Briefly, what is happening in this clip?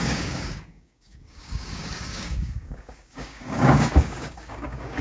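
Footsteps and rustling while moving into a small glass greenhouse, with a rumble on the microphone and scattered knocks and rattles.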